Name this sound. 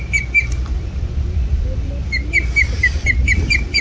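osprey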